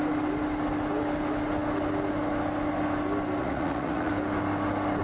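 Diesel engine of a Case IH Quadtrac 535 tracked tractor running steadily under load as it pulls a Horsch tillage implement through stubble: a loud, even drone with a strong steady hum.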